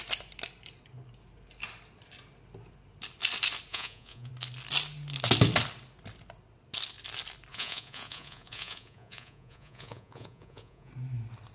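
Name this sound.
candy wrapper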